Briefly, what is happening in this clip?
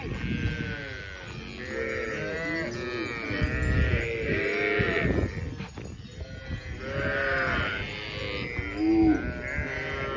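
A herd of Pulikulam cattle and their calves calling over and over: many overlapping moos and bawls, each rising and falling in pitch.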